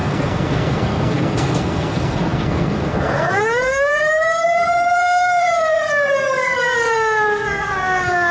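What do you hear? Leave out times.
Steady low rumble of the passing ship's engine.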